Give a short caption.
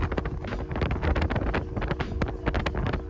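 Riding in a road vehicle: a steady engine drone and road rumble under dense, crackling wind buffeting on the microphone.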